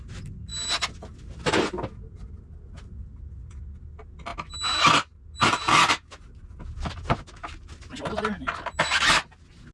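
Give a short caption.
Cordless screw gun driving wood screws into 2x4 lumber.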